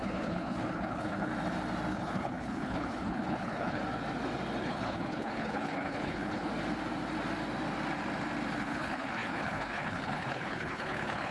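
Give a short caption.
THACO Forland dump truck's diesel engine running as the loaded truck drives up a dirt track.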